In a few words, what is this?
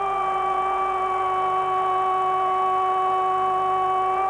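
commentator voice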